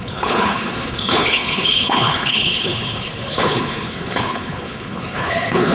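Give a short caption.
Tennis ball being struck by racquets and bouncing on the court during a doubles rally.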